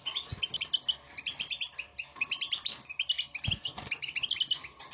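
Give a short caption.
European goldfinch chatter: a fast, continuous run of short, high twittering notes.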